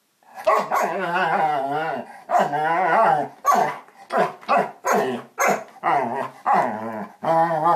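Wiggly Giggly dog ball giving out its wobbling, warbling giggle as the dog paws and rolls it, mixed with the dog's short, sharp barks during play.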